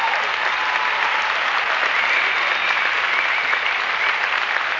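Spectators applauding steadily and continuously for a German Shepherd being gaited, with a high wavering tone over the clapping around the middle.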